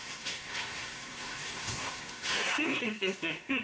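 Soft rustling and movement, then about two and a half seconds in a man breaks into laughter in several short, loud breaths.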